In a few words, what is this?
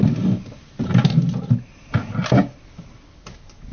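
paper rustling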